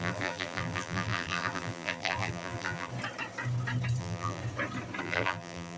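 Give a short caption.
Electric meat grinder running with a steady motor hum while its auger crushes bars of soap, with constant crackling as the shreds are pushed out through the grinder plate.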